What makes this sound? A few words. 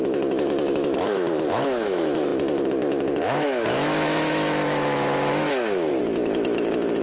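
chainsaw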